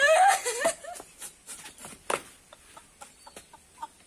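A woman's loud, high-pitched squeal of laughter that rises and falls in about the first second, then quieter short, breathy giggles.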